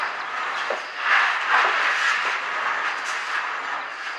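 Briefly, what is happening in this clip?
Outdoor dawn chorus of birds and insects.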